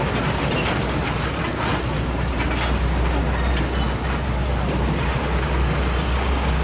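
Heavy diesel container trucks passing at close range: a deep, steady engine rumble with tyre and road noise.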